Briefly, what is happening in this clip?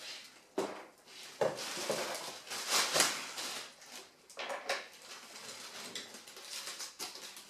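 Plastic wrap and foam packaging rustling and crinkling in irregular bursts as protective covers are pulled off a bicycle fork, with a few short knocks of handling.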